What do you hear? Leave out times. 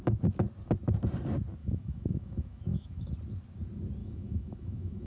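Wind buffeting the microphone.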